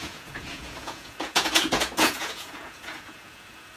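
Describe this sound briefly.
Cardstock being scored and handled on the work table: several clusters of short scrapes and taps with quiet gaps between them.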